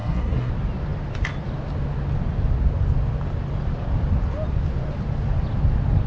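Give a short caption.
Steady low outdoor rumble of wind on the microphone, running without a break.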